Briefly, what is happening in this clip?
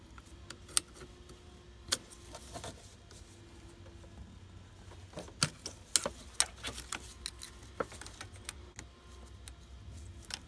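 Scattered small clicks and rattles of a metal pick prying up plastic release tabs and wiring connectors being worked loose from a GM multi-function turn signal switch, with a faint steady hum underneath.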